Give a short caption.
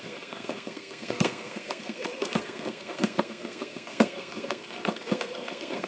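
Plastic toy packaging and small action-figure accessories being handled: scattered light clicks and rustles.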